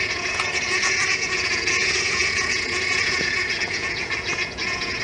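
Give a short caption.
A flock of helmeted guineafowl calling, a continuous chorus of harsh, rapid cackling typical of the alarm they raise at a predator.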